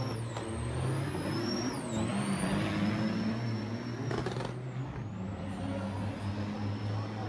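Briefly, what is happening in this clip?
Semi-truck diesel engines pulling loaded trailers and accelerating hard. A dense, pulsing engine note gives way to a high turbo whistle that climbs and drops back at each gear change.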